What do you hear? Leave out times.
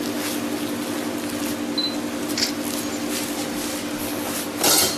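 Cling film being rolled by hand around a salmon filling on a steel bench: faint rustles and small taps over a steady low hum.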